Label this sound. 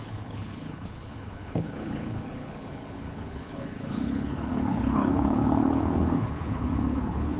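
car engine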